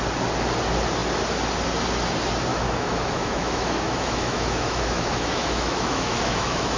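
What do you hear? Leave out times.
Steady hiss and hum of a gear measuring machine running while its stylus probe gauges the teeth of a helical gear.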